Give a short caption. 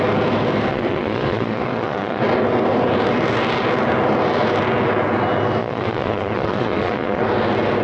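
The Screaming Sasquatch, a Taperwing Waco biplane with a radial piston engine and a turbojet slung underneath, flying aerobatics overhead.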